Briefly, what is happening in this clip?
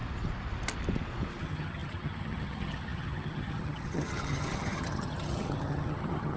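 Wind buffeting a body-worn microphone.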